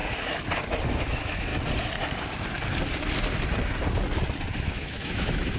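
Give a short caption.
Mountain bike ridden fast down a scree slope: loose stones crunching and clattering under the tyres, with heavy wind on the microphone.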